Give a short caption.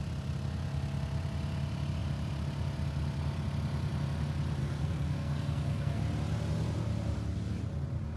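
Off-road side-by-side and ATV engines running steadily as the machines wade through deep mud and water.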